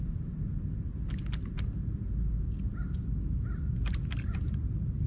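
Steady low rumble of wind on the microphone, with a few short, harsh bird calls, like a crow cawing, about one and a half and four seconds in.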